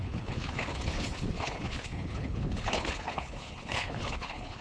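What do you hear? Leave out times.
Mountain bike ridden fast down a dirt singletrack: wind buffeting the camera microphone as a low rumble, with tyre noise and short rattling knocks as the bike goes over bumps.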